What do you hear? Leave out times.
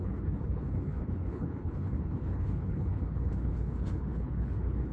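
Steady, loud low rumble of an Airbus A321neo's cabin, the even roar of engines and airflow heard from a passenger seat, with a few faint clicks.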